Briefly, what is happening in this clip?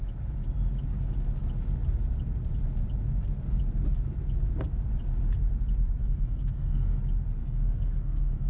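Car driving on a rain-soaked road: a steady low rumble of engine and tyres, with scattered sharp taps.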